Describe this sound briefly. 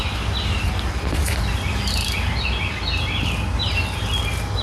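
Outdoor woodland ambience: a steady low rumble on the microphone.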